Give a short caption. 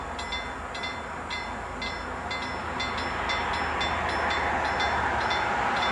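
Freight train rolling past: a steady rushing rumble of wheels on rail.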